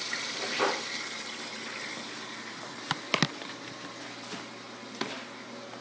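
Steady splashing and trickling of running aquarium water, with a couple of sharp knocks from the phone being handled about three seconds in.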